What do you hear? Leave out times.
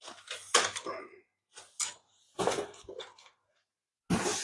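A rolling backpack being handled with its telescoping metal pull handle extended.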